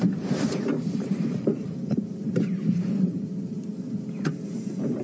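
Low, steady rumble of an idling vehicle engine, with a few faint scattered clicks.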